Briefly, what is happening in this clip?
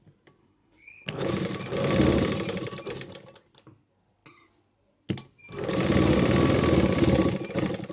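Electric sewing machine stitching a blouse's shoulder seam in three runs.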